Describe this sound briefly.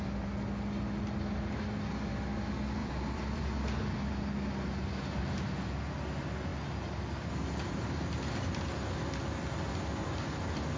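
Sullivan Buses DS51, an LX59-registered single-deck bus, heard from inside the saloon while under way. The engine note rises and drops back several times as it pulls, over a steady low rumble of engine and road noise, with occasional light rattles.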